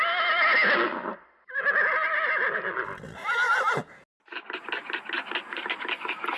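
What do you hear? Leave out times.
A run of different animal calls, one after another.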